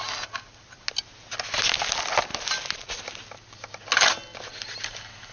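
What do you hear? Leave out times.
Cassette tape handled, with plastic clicks and clacks and some rattling and scraping between them.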